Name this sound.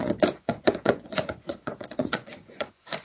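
metal tool on glass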